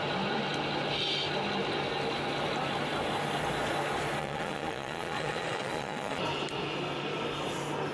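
Engine sound of radio-controlled scale trucks, a steady diesel-like idle, with a short hiss about half a second in.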